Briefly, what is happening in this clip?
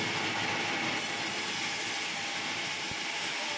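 Large band sawmill running and cutting timber: a loud, steady whine and hiss of the blade through wood.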